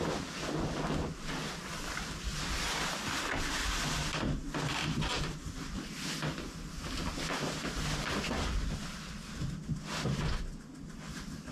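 Bedding being handled and spread over a mattress: fabric rustling and a puffy comforter swishing, with several soft thumps and knocks along the way.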